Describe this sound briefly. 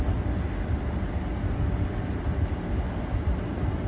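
Steady low outdoor rumble with no distinct sounds standing out.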